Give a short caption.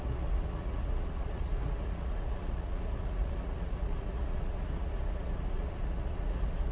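Heavy Mercedes-Benz Actros SLT truck's diesel engine running steadily and deep while stationary, heard from inside the cab, with its hydraulic pump switched on to lift the trailer.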